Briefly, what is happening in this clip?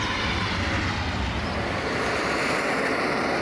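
Sulzer diesel engine of an LDE2100 (060-DA) diesel-electric locomotive running as it approaches hauling a freight train.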